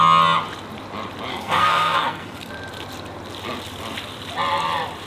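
A farmyard animal calling three times, each call a short drawn-out pitched cry, the second one longest.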